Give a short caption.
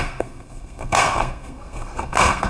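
Plastic snap clips of an Acer TravelMate Vero laptop's bottom cover popping loose as the cover is pried free: four sharp clicks, two of them close together.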